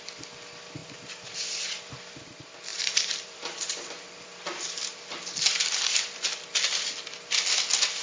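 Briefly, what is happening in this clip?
Paper napkins rustling and crinkling as they are handled and laid out on a table, in a run of short crisp bursts.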